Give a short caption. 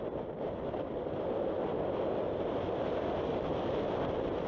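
Nissan Qashqai driving along a gravel dirt track: steady road noise from the tyres on loose stones mixed with wind buffeting the microphone, with no clear engine note.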